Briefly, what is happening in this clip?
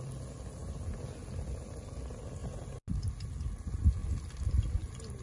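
Battered fritters deep-frying in hot oil: a steady low sizzle and bubbling.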